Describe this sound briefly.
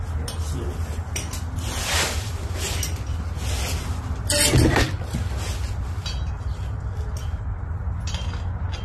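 Metal hand tools clinking and tapping as they work on a motorcycle engine's exhaust fittings: scattered light clicks.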